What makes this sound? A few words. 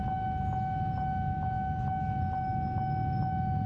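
crossing bell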